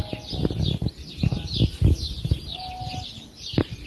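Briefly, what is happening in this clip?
Many small birds chirping steadily from the surrounding trees, a dense scatter of short high chirps with a few lower whistled notes, and occasional soft low thumps.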